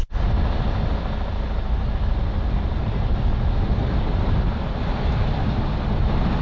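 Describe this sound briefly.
Steady road and engine noise of a car being driven, heard from inside the cabin, with two brief dropouts where the footage is cut.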